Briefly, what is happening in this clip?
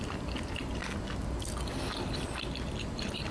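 Close-miked chewing and small mouth clicks of a person eating fried chicken.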